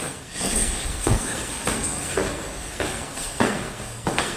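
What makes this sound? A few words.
footsteps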